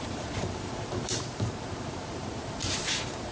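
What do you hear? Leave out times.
Paper and cardstock rustling and rubbing in several short bursts as patterned panels are slid into place and pressed flat by hand onto a glued page.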